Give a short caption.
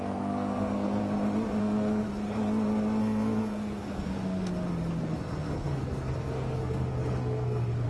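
Ford historic rally car's engine, heard from inside the cabin, revving hard and dropping back again and again through gear changes and lifts.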